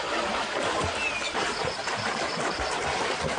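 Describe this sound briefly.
Pool water splashing and sloshing as swimmers plunge off a water slide, over the rush of water running down the slide.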